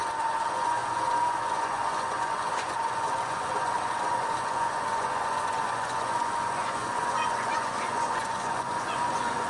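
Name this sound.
shopping cart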